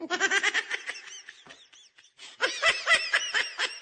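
Canned laughter in two bouts of rapid, pulsing laughing; the second bout begins about two and a half seconds in.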